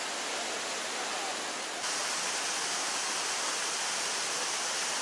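Banjhakri Falls waterfall rushing: a loud, steady wash of falling water that gets a little louder and brighter about one and a half seconds in.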